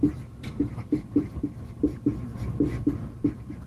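Dry-erase marker squeaking and scratching across a whiteboard in short, irregular strokes, about three a second, as a word is written; faint.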